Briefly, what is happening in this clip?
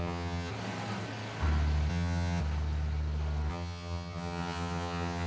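Industrial sewing machine running in spurts as fabric is stitched.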